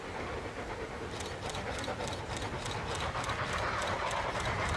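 Steam locomotive working a train on the approach, its exhaust chuffing in a steady rhythm of about four beats a second that comes in about one and a half seconds in and grows louder as the engine nears.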